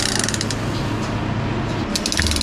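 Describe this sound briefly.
Freehub pawls on a direct-drive rear hub motor ratcheting as the cassette is turned by hand: rapid clicking.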